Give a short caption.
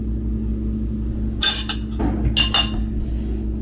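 Small plates, metal forks and a drinking glass set down on a kitchen counter.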